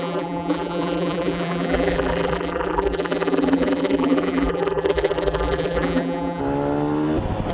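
Onboard sound of a KTM motard motorcycle's engine, rising in pitch as it accelerates shortly after the start, running steadily, then rising again near the end.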